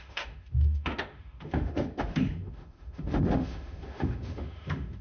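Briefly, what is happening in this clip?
Irregular clicks, knocks and rubbing as a heavy battery cable is handled and fed through a car's body and engine bay.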